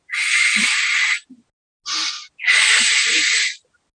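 A woman breathing deeply and audibly while holding a curled-up back stretch: two long, hissy breaths of about a second each, with a short breath between them.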